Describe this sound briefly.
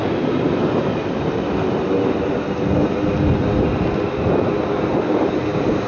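F-35B's Pratt & Whitney F135 jet engine running as the fighter taxis after a vertical landing: a steady rumble with a thin, high whine.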